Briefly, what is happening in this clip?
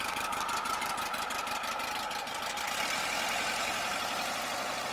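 A 1969 Volkswagen Type 3's air-cooled flat-four engine running.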